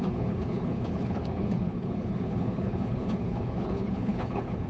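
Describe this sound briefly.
Class 854 diesel railcar running at speed, heard from the driver's cab: a steady diesel engine drone with wheels clicking over the rails.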